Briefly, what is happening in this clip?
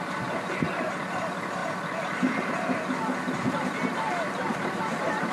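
Several young people's voices talking over one another, with a steady low hum beneath, typical of a coach engine idling.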